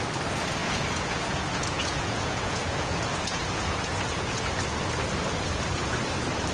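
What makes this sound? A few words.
rain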